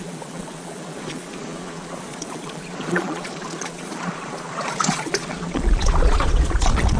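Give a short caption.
Kayak paddle strokes: the blade dipping into and pulling through the water.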